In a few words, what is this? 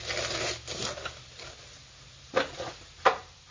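power tool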